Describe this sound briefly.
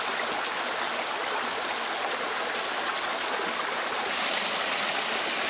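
Rocky mountain stream rushing and splashing over boulders in small cascades: a steady, even rush of water whose level shifts a few times.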